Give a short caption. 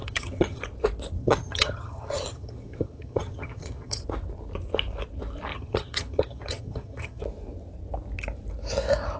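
Close-miked mouth sounds of eating braised pork belly and rice with fried garlic.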